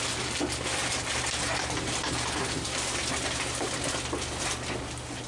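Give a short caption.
Several raccoons eating dry food and treats.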